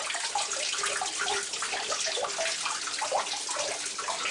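Water trickling and splashing steadily into the basin of a small decorative stone grotto fountain.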